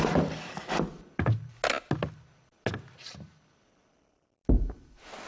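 Wooden knocks, clicks and thunks: a pair of wooden doors opening at the start, then a small wooden box being handled and its lid opened, with a dull thump about four seconds in and a short rustle near the end.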